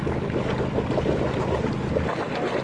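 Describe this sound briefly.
Passenger boat's engine running with a steady low hum, under rough wind noise buffeting the microphone.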